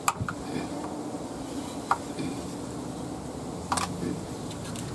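Three short, sharp clicks about two seconds apart as a screwdriver prises rubber bungs out of a car's underside, metal tip knocking against rubber and plastic.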